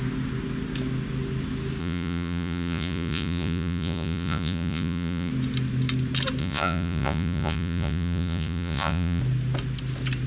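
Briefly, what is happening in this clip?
Echo 24-inch trials bike hopping along wooden pallets: scattered sharp knocks and clicks as the wheels land and the chain and drivetrain rattle, over a steady low droning hum.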